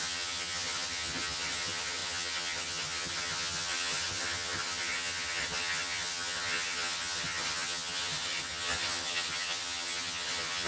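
Pieces of beltfish frying in hot oil in a pan: a steady sizzle with many small crackles and pops all through.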